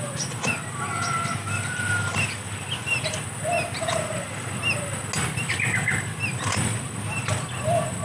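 Sharp snips of a hand-held bonsai cutter biting into sancang wood, about five cuts spaced a second or more apart, the loudest two a little past halfway, as a saw cut on the trunk is trimmed clean. Birds call in the background.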